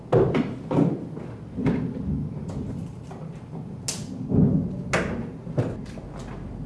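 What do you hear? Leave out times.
Irregular knocks and taps on classroom desks, from books, binders and hands being moved about.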